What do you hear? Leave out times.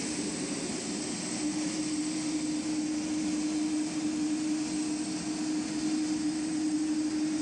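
McDonnell Douglas MD-11's three turbofan engines running at taxi power as the airliner rolls slowly by. It is a steady low hum under a thin high whine over a broad rushing noise.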